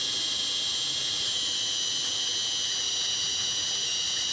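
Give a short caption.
Cordless drill running steadily as it bores a pilot hole through the plastic housing of an electric trolling motor's head: a continuous high motor whine whose pitch sinks slightly as it goes.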